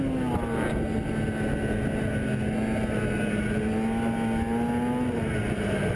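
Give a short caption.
1997 Arctic Cat ZR 440 snowmobile's two-stroke twin engine under way.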